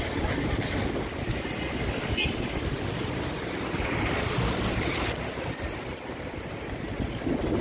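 Road traffic passing: a car drives by close about four seconds in, over a steady low rumble of traffic. A brief high tone sounds about two and a half seconds in.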